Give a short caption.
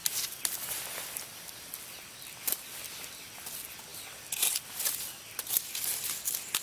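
Wood campfire embers crackling, with irregular sharp pops and clicks over a faint steady hiss.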